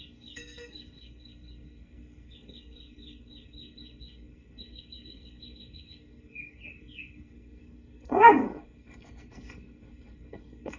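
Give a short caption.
A small puppy barking in short yelps.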